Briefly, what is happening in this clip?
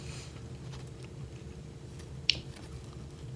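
Close-miked eating sounds from a bagel sandwich with egg, ham, bacon, cheddar and cream cheese: faint wet chewing and mouth clicks.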